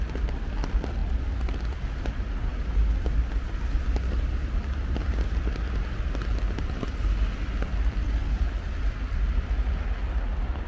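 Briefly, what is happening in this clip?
Heavy rain pattering on an umbrella, many drops ticking at once over a steady low rumble.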